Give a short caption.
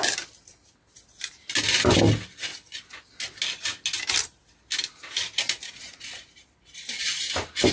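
Hair dryer heating-element parts and bare resistance wire being handled and pulled apart by hand: irregular clinking, rattling and scraping.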